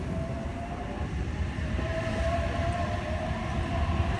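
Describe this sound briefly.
Sydney Trains H-set (OSCAR) electric multiple unit pulling away and accelerating past, its traction motor whine rising in pitch as it grows louder, over a low rumble of wheels on rail.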